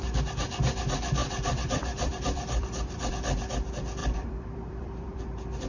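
A garlic clove rasped back and forth on a handheld rasp grater standing on a wooden cutting board, in rapid, even strokes that ease off about four seconds in.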